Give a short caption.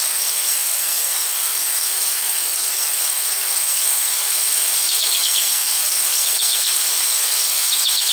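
Insects chirping: a steady high-pitched buzz with faint fast ticking.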